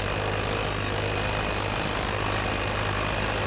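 Cordless drill with a socket driving a nut onto a bolt, its motor running steadily without a break after starting abruptly.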